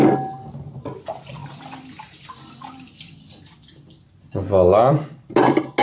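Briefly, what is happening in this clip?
Dinner plates being washed by hand in a kitchen sink.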